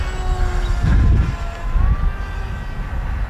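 Small electric motor and propeller of an RC flying wing heard overhead, a faint whine that climbs in pitch about halfway through as it is throttled up. A low rumble of wind on the microphone runs under it, swelling briefly about a second in.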